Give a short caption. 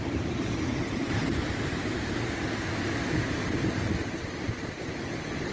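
Rough sea: the surf makes a steady, low rushing rumble that swells a little now and then.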